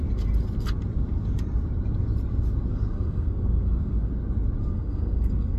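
Steady low rumble of a car heard inside its cabin, with a faint click about a second in.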